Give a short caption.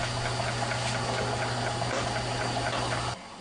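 Homemade hot-plate Stirling engine with copper end-cap cylinders running fast, a rapid steady whirring rattle of its crank and connecting rods over a low steady hum. It is running unbalanced, with its connecting rods loosely attached.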